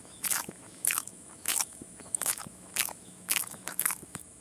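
Close-miked mouth chewing: crisp, crunchy chews about two a second, stopping about four seconds in.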